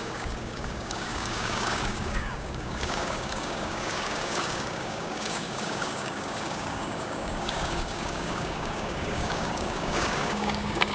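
Ocean surf washing on the shore, with wind buffeting the microphone. A steady low hum joins about ten and a half seconds in, along with a few clicks and knocks.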